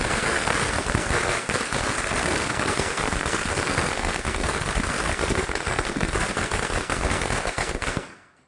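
A 1000-shot firecracker string going off: hundreds of small bangs in a dense, continuous crackle for about eight and a half seconds, then stopping abruptly as the string burns out.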